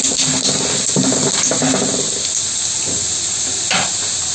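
Tempering frying in hot oil in a kadai (mustard seeds, urad dal and freshly added chana dal): a steady sizzle with scattered pops and crackles, one sharper crackle near the end.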